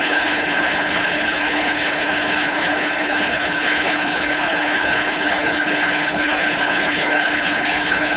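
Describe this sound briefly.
Metal lathe running in low gear with a steady whine, turning a motor shaft, while a handheld gas torch hisses as it heats the part for a shrink fit.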